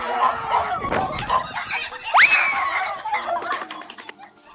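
A dog barking and yelping. About two seconds in comes a whistle that shoots up in pitch and then slowly slides down.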